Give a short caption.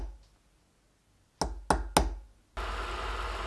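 Light hammer taps on a steel punch against a small metal part, in a few short clusters.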